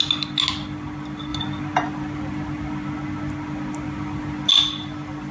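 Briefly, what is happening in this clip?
A metal spoon clinking against a glass jar and a plate as jam is spooned out.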